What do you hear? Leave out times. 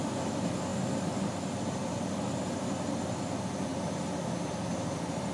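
Cockpit noise of an Evektor light aircraft landing and rolling out: its Rotax 912 engine running at low power under a steady rush of air and rolling noise.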